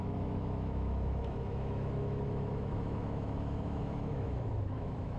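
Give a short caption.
Bajaj Avenger motorcycle's single-cylinder engine running steadily while riding on the road, its pitch dropping and rising several times with speed and gear changes.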